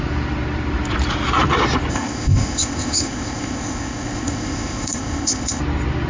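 Fingers handling the small metal parts of a folding knife during reassembly: a brief scraping rustle about one and a half seconds in, a soft thud, then a few light, sharp clicks.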